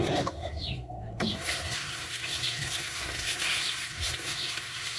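Kitchen tap running into a stainless-steel bowl of oranges in the sink as the fruit is washed by hand, the water starting about one and a half seconds in. A couple of sharp knocks come just before it.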